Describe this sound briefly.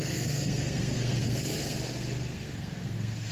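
Landmaster LM650 utility vehicle's 653cc engine running while the vehicle stands still.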